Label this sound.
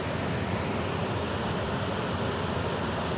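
rapids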